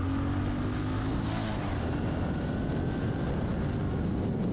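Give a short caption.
Motorbike engine running while riding along, under heavy wind rush on the microphone.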